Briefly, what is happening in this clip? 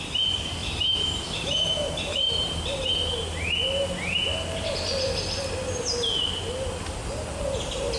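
Woodland birds singing in a morning chorus: many short, high phrases from several songbirds overlap.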